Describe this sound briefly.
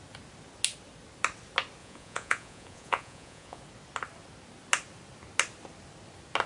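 Bubbles of a silicone pop-it fidget toy being pressed in by fingertips, each giving a sharp pop-click.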